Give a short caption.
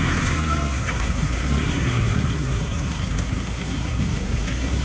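Engine of the open safari vehicle idling, a low steady rumble.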